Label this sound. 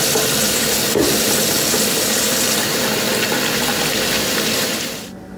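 water tap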